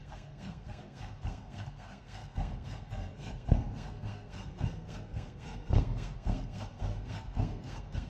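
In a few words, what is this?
hand saw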